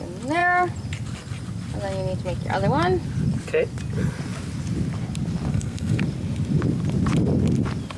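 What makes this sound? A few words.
human voice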